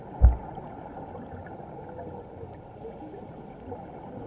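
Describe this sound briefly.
Muffled underwater noise heard through an action camera's waterproof housing.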